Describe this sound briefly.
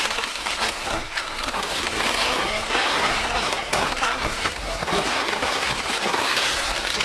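Palm fronds rustling and crackling as they are handled and tied onto a bamboo roof frame, over a steady hiss like rain.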